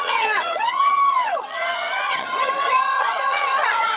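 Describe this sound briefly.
Crowd of spectators talking over one another.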